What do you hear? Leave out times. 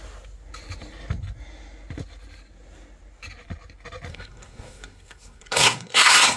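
Cordless drill running a larger twist bit through the steel side panel of a mini skid steer, opening up a pilot hole. It runs in several short bursts.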